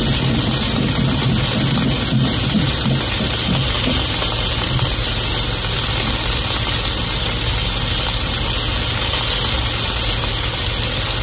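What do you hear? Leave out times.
Bell peppers and onions frying in a lightly oiled wok, giving a steady sizzling hiss over a low hum.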